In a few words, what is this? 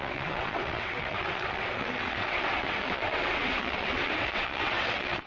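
floodwater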